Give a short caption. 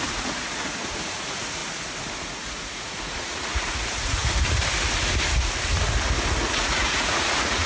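Skis hissing over snow with wind rushing across the microphone during a downhill ski run.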